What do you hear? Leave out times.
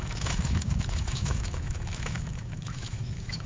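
Low rumble of wind buffeting the microphone, with a few brief rustles and taps as a mesh shrimp trap is handled and shaken out over a basket.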